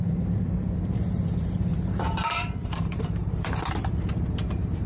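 Steel sockets from a socket set clinking as one is picked out and fitted to the brake caliper bolt: a few sharp metallic clicks, one ringing briefly about two seconds in, over a steady low hum.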